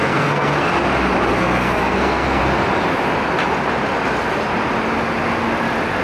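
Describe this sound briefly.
Steady city street traffic: cars, vans and a box truck driving over cobblestones, engine and tyre noise blending together.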